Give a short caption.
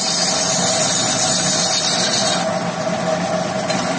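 Wood lathe running with a steady motor hum while a hand-held turning tool cuts the spinning wooden blank.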